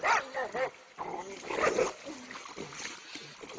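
A dog yelping and whining in two bursts of short calls, the loudest just after the start and another about one and a half seconds in.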